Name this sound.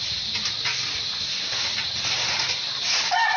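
rooster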